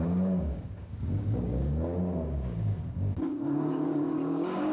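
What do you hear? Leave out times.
Renault Clio F214 rally car engine: first idling with two quick throttle blips, the revs rising and falling.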